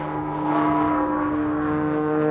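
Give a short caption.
Giant-scale CAP-232 RC aerobatic plane in flight, its 3W 684 engine and propeller running through throttle changes.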